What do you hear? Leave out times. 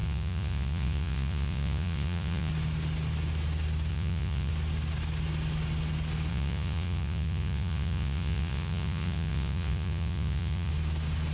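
A Piper light aircraft's piston engine and propeller droning steadily, heard from inside the cockpit as a loud, even low hum.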